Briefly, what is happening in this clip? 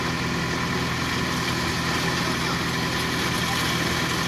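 JCB 3DX backhoe loader's diesel engine running steadily while its rear backhoe arm works, a low, even engine drone.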